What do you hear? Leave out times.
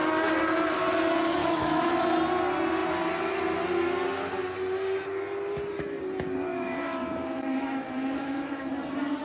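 A pack of ModLite race cars running at racing speed, their engine notes rising and falling as they go round the oval.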